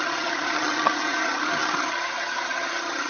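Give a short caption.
Yamaha TW200's single-cylinder four-stroke engine running while the bike is ridden, its note shifting up and down a little several times with throttle and gear changes.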